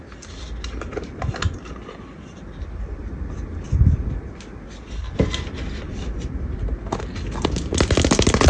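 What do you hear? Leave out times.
Close-up handling of play-dough and a clear plastic toy capsule: soft squishes, dull thumps and small plastic clicks as the dough is peeled off and the capsule is handled.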